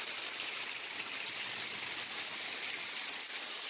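Heavy downpour: a steady hiss of rain, with water pouring off the roof edge in streams onto the ground and a barrel smoker.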